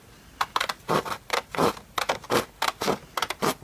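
Scissors cutting paper in a run of quick snips, about three to four a second, starting about half a second in.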